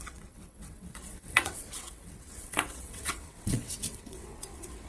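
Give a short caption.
Scissors snipping thin printed cardboard from a biscuit box, the card rustling and creasing as it is handled.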